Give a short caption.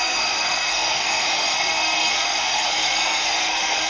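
Electric craft heat gun running steadily, a constant rush of blown air with a faint steady whine, aimed at a card to heat and set mica-dusted stencil paste.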